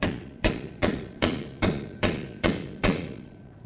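Hammer tapping the lower shock-mount bolt through the new rear shock's eye and the axle bracket: eight sharp, even metallic strikes about 0.4 s apart, each ringing briefly.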